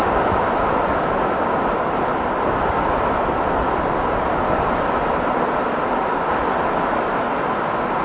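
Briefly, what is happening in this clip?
Steady rush of ocean surf breaking along the beach, with wind buffeting the microphone.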